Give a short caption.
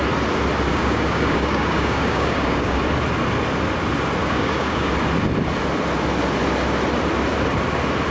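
Diesel engines of a tracked excavator and an articulated dump truck running steadily, with surf washing on the shore, at an even level with no distinct impacts.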